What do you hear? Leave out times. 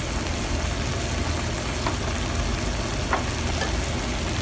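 Slices of ham sizzling steadily in oil in a nonstick frying pan. A few light clicks and taps come through as the slices are turned with cooking chopsticks.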